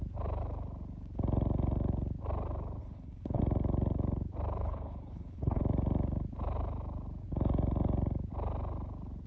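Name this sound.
cat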